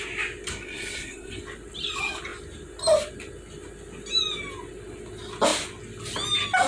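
Kittens and their mother cat meowing: about six short, high-pitched mews with wavering pitch, a second or so apart. A light knock about five and a half seconds in.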